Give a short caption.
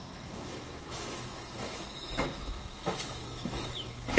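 Insects chirring in the grass, a steady high trill that stops and starts over a constant high hiss.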